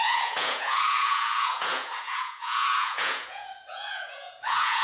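Loud, harsh screaming, four screams in quick succession, each starting abruptly and lasting about a second.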